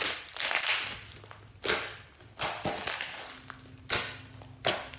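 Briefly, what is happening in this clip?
Glossy slime with small foam beads being stretched, folded and pressed by hand: sticky crackling and popping clicks in quick clusters.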